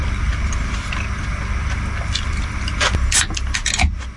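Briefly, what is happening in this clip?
Small clicks and taps of eating utensils against the dish while eating ramen.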